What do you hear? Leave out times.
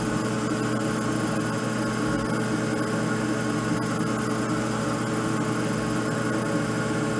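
xTool D1 Pro 10 W diode laser engraver running as it burns a design into a wooden tag. It makes a steady hum of several tones from its fan and motors.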